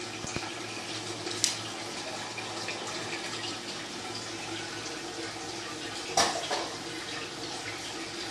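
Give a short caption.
Steady splash and trickle of water in a large home aquarium, the surface kept moving by the circulating water, with a few short sharp clicks.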